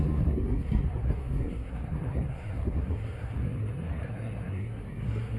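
Wind buffeting the camera microphone in uneven gusts. A low, steady hum comes in about halfway through.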